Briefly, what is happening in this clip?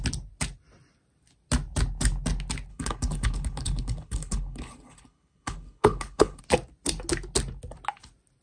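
Large clear blue slime being squeezed and pressed by hand, giving off dense runs of sharp clicking and popping. The sound comes in bursts with short pauses.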